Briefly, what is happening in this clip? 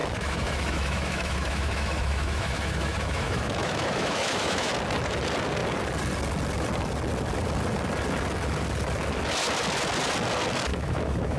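Pratt & Whitney R-985 nine-cylinder radial aircraft engine running on the ground in a check run after a cylinder replacement.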